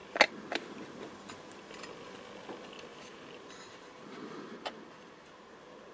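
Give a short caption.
Hands handling the plastic body and parts of a 1:24 scale model Audi R8: scattered sharp clicks and taps of plastic with soft rubbing, as the clear windscreen piece is fitted into the body shell.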